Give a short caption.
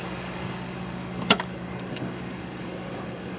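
Steady low hum of a 1999 Lincoln Town Car limousine idling, its engine running.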